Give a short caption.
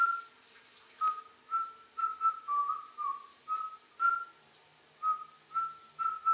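A whistled tune of short, bright notes.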